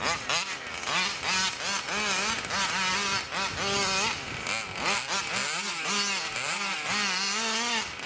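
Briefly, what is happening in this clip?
Big-bore two-stroke petrol engine of a 1/5-scale RC truck being driven hard. Its pitch rises and falls again and again as the throttle is opened and backed off.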